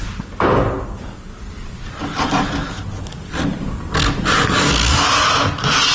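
Sandpaper rubbing on wood by hand in uneven strokes, becoming louder and steadier in the second half. Two sharp knocks near the start.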